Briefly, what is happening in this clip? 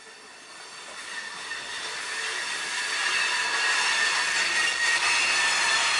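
Freight train cars rolling slowly past, with a chorus of steady high-pitched squeals from their steel wheels on the rails.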